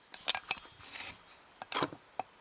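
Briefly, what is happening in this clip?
A new steel exhaust valve being worked by hand into its guide in a Royal Enfield 500 UCE cylinder head: irregular light metallic clicks and clinks as the valve knocks against the head.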